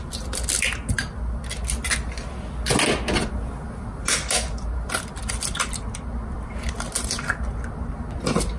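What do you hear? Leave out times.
A series of irregular, sharp clicks and knocks.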